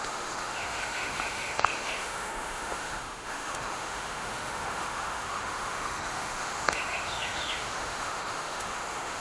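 Pressure sprayer's nozzle hissing steadily as it sprays weed killer, breaking off briefly about three seconds in. A bird chirps in short runs twice.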